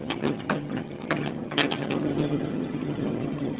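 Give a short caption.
Small electric mine locomotive running along narrow-gauge track and coming closer.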